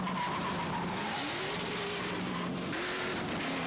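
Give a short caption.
A car engine revving and accelerating.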